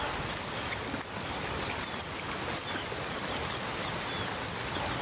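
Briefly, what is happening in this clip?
Steady rain falling, a dense even hiss.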